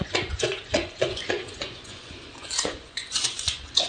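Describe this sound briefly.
Raccoon chewing crunchy cabbage leaf.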